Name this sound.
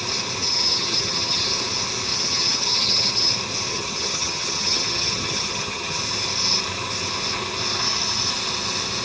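dental equipment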